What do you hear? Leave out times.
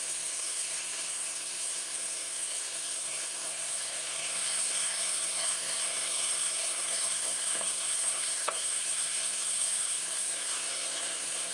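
Large sawmill band saw running, its blade ripping lengthwise through a log: a steady mechanical whine with a bright high hiss.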